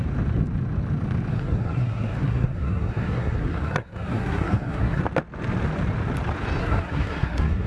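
A minivan driving slowly across sand and passing close by, its engine and tyres giving a steady low rumble.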